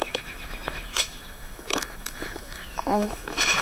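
Clear plastic tackle boxes being handled: a few sharp plastic clicks and knocks, the loudest about a second in, as one box is set down and another is lifted out of the soft tackle bag.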